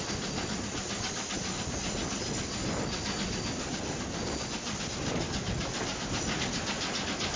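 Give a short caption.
Steam locomotive 621 working at the head of the train, heard from a carriage window: a fast, even beat of exhaust over the carriages' wheels running on the rails.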